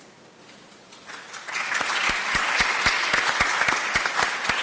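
Audience applauding, breaking out about one and a half seconds in after a brief hush, with single claps standing out in the clapping.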